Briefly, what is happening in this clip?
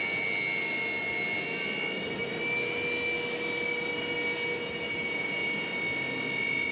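Sukhoi Su-30MKM fighter's jet engines whining on the ground.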